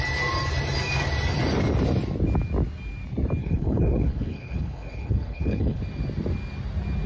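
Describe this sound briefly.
A train passing.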